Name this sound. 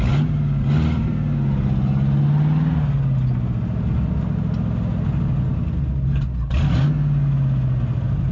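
car engine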